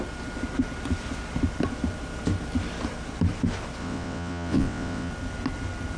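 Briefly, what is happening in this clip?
Footsteps and knocks of someone walking about a small room, irregular thuds at uneven spacing.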